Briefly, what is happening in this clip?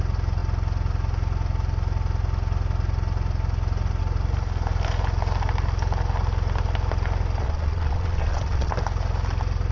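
A 4x4's engine running at a low, steady rumble close to the underside as the vehicle creeps over packed snow.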